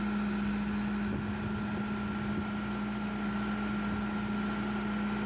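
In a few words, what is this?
backhoe engine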